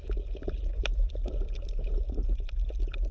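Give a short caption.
Water bubbling and gurgling: a steady wash of many small pops and plops over a low hum.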